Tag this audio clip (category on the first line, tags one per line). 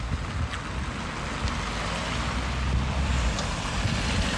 Sound effects > Vehicles
automobile
outside
car
vehicle